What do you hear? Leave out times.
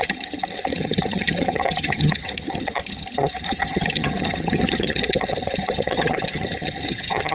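Underwater sound picked up by a camera in the sea: muffled churning and gurgling of moving water.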